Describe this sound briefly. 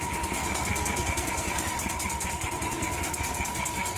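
16 HP Advance steam traction engine running under belt load, driving a power eater through a long flat belt from its flywheel, with a fast even exhaust beat.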